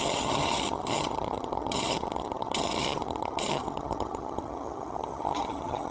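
Amico arc welder laying a weld bead on the trike's steel frame: the arc crackles and sputters in several short runs, the first and longest near the start, and stops about three and a half seconds in.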